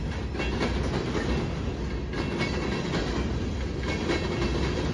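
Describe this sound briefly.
Freight train of aggregate hopper cars rolling past, steel wheels clacking over the rails in a steady repeating rhythm.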